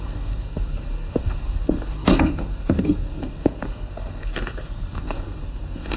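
Footsteps with light knocks, then a wooden wardrobe door clunks open about two seconds in, the loudest sound. After that come faint crisp rustles of a paper envelope being handled.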